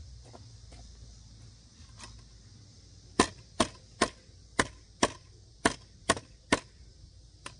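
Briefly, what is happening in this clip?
A hammer striking an OTF knife driven into wood in a nailing test.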